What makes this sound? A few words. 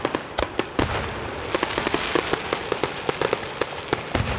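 fireworks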